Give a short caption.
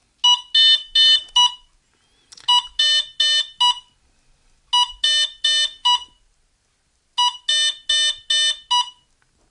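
Energ Pro 40A brushless ESC sounding its programming-mode beep codes: a couple of single beeps.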